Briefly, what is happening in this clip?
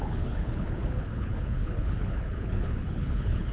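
City street ambience: a steady low rumble of traffic, with no single event standing out.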